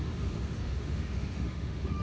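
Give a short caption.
Four Wright R-1820 radial engines of a B-17 Flying Fortress running as the bomber taxis past, loud and steady, with a few short high squeaks.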